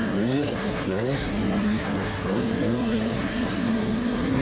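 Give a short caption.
Beta RR250 enduro motorcycle engine, heard from a camera mounted on the bike, revving up and down without a break as it is ridden, with a rush of wind and trail noise over it.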